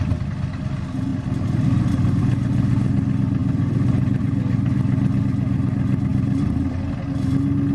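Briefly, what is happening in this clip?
Aston Martin Vantage GT4's V8 engine running at low revs, heard from inside the cabin as the car crawls along at walking pace. The engine note is steady, with a few brief dips.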